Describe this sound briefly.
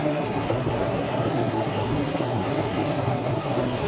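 Toyota 4Runner engine idling steadily, heard from under the truck. The running engine's transmission pump drives old automatic transmission fluid out of a disconnected cooler line in a steady stream into a drain pan.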